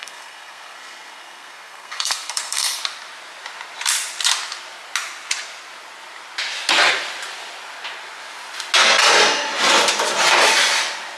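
Kitchen handling sounds: a scatter of sharp clicks and knocks, then longer scraping sounds about six and a half seconds in and, loudest, from about eight and a half to ten and a half seconds in.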